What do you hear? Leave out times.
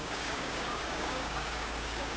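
Steady wind buffeting the microphone over a sportfishing boat running offshore: an even engine drone and water rushing past the hull.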